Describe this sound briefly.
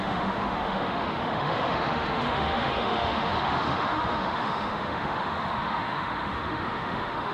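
Steady road traffic noise, swelling now and then as vehicles pass.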